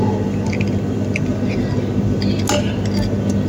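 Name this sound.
soldering iron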